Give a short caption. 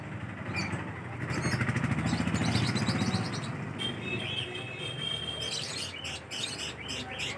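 Caged pet birds chirping and tweeting in quick, sharp notes.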